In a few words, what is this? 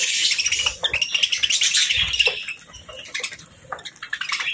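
budgie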